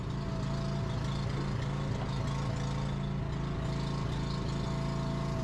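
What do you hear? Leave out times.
Small auxiliary pony engine on a lowboy trailer's gooseneck, the kind that drives the trailer's hydraulics.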